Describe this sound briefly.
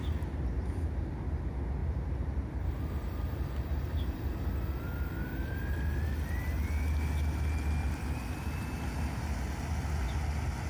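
Steady low rumble.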